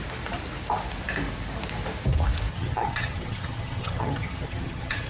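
Rain falling on a porch: a steady hiss of rain with scattered single drips plinking, and one dull low thud a little over two seconds in.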